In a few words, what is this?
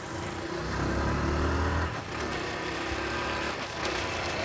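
vehicle engine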